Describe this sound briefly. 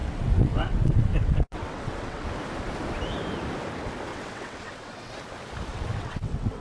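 Wind buffeting the microphone in loud, uneven gusts.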